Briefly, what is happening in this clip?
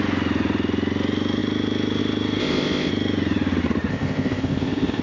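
Motorcycle engine running under way.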